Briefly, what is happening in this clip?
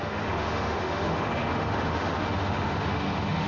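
City street traffic.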